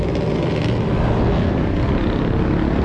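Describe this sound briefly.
Steady low rumble of passing motor vehicle traffic, with a continuous engine hum.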